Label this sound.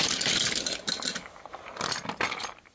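toy cars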